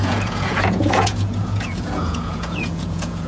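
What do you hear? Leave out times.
Pigeons in a loft: scattered light clicks and a few short high chirps over a steady low hum.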